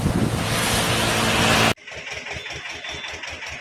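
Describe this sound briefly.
Engine noise.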